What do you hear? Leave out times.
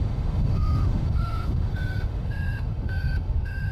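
Paragliding variometer (XCtracer Mini IV) sounding its climb tone.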